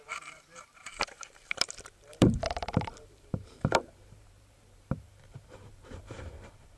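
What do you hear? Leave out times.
Knocks and clicks from a camera being handled and dipped into a plastic tub of water.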